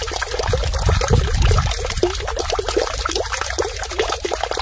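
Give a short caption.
Water falling continuously into a stone temple water basin (sugwak), splashing and trickling steadily into the water pooled in it.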